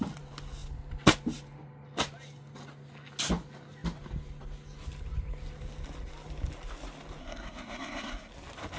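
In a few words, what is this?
shovel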